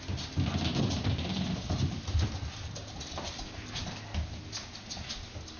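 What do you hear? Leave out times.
Siberian husky puppy scuffling with a Swiffer sweeper on a hard floor: claws clicking and scrabbling.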